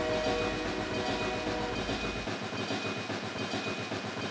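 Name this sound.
train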